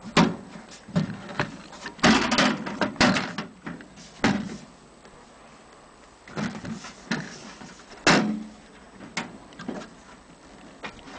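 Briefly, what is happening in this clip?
Irregular knocks and clatter from a vintage metal-cased tube radio receiver being picked up, turned and set down by hand.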